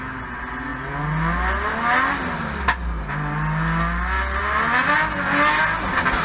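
Drift car's 1.5JZ straight-six heard from inside the cabin, revving up and falling back twice as the car drifts. A single sharp crack cuts through about two and a half seconds in.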